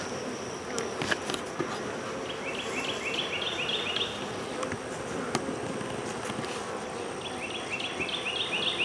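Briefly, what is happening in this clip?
Honey bees buzzing steadily around an open hive box.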